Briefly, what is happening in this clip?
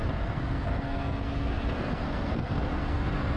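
BMW E36 Spec3 race car's straight-six engine under hard acceleration, its pitch climbing and dropping again and again through gear changes and braking, heard inside the stripped cabin over road and wind noise.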